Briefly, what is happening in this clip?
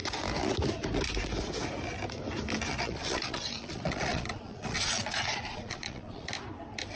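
Handling noise from a trainer being turned over and handled close to the microphone: irregular rustling and scraping with scattered clicks and knocks.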